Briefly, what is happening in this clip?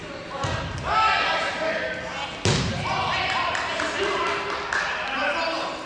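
Players' voices calling and chattering in a gymnasium, mixed with thuds of balls hitting the gym floor.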